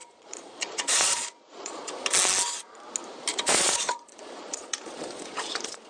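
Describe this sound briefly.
Cordless impact driver hammering a socket on a car's lug nuts, in about six short, rattling bursts, one nut after another, as the nuts are loosened to take a rear wheel off.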